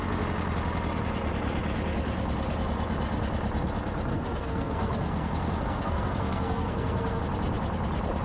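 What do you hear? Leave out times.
Small tractor engine running steadily, its pitch wavering slightly.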